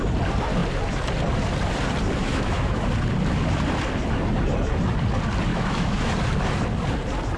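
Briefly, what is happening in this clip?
Wind buffeting the microphone over sea water washing along the hull of a sportfishing boat, with a steady low rumble underneath.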